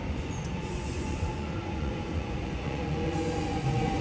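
A Melbourne Metro X'Trapolis 100 electric suburban train pulling into the platform. It gives a steady whine made of several held tones over a low rumble, growing slightly louder as it comes alongside.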